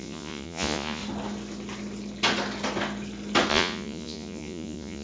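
Tomato sauce simmering in a nonstick frying pan, with a few short sputters of bubbles popping about one, two and a half, and almost three and a half seconds in, over a steady low hum.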